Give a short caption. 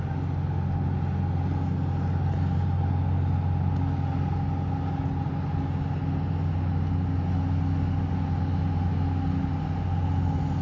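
Low, steady drone of the coast guard ship Limnos's engines, holding a constant pitch as the ship cruises past under way, over an even hiss.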